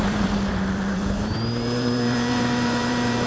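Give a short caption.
Onboard sound of a Parkzone Sport Cub RC airplane's electric motor and propeller running in flight, a steady buzz with a thin high whine over a rush of wind noise.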